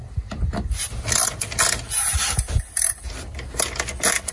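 Hand screwdriver tightening the Phillips screws that hold a mass airflow sensor into its plastic air-intake housing, giving a series of short, irregular clicks and scrapes.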